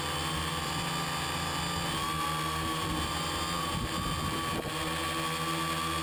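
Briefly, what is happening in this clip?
Quadcopter's electric motors and propellers running steadily, heard from the camera on board: an even whine whose pitch wavers slightly as it manoeuvres.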